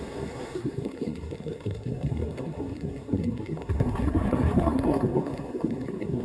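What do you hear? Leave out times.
Muffled water noise picked up underwater through a GoPro's waterproof housing.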